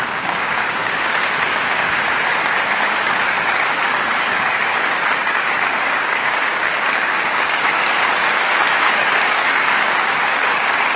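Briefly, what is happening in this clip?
Audience applause.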